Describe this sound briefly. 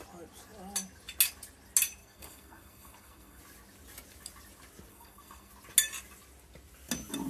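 Metal tools and copper pipe fittings being handled and set down, giving a string of sharp clinks and knocks.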